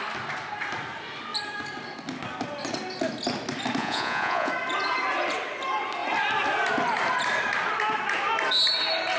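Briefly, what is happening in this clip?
Live basketball game sound in a gym: voices of players and spectators calling out over one another, with a basketball bouncing on the hardwood court and sharp knocks from play.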